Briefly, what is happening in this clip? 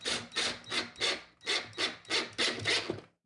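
Cordless drill driving a screw through a chrome metal corner bracket into a wooden table panel.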